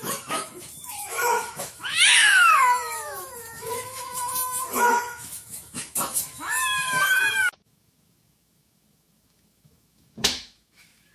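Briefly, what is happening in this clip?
Two cats caterwauling at each other in a standoff: long, wavering yowls that rise and fall in pitch, one after another.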